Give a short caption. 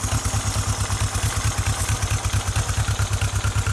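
1974 Honda CB360's air-cooled parallel-twin engine idling steadily, with an even, low exhaust pulse.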